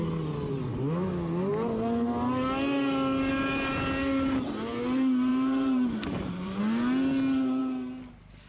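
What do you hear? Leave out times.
Snowmobile engine pulling hard up a steep hill-climb course, its pitch rising and falling again and again with the throttle, heard from on board the sled.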